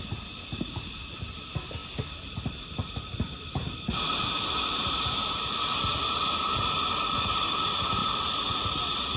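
Coleman 502 white-gas single-burner stove hissing under a stainless cup of zenzai, the thick red-bean soup bubbling with irregular low pops. About four seconds in, the burner hiss turns abruptly louder and steady.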